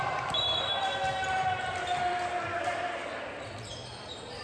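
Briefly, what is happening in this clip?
Indoor volleyball rallies on a hardwood gym floor: the ball thumping off hands and the floor, sneakers squeaking, and players shouting to each other.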